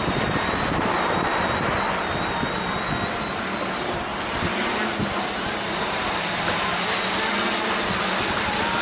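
Quadcopter's electric motors and propellers running as it hovers, a steady high-pitched whine and hum whose pitch wavers briefly about halfway through.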